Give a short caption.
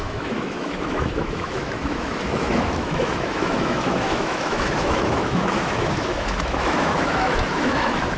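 Sea water lapping and sloshing around a kayak hull and against rock in calm sea.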